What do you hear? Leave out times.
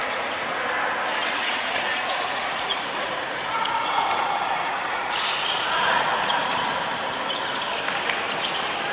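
Echoing indoor badminton-hall din: a steady mix of distant voices and play, with occasional sharp taps of rackets striking shuttlecocks.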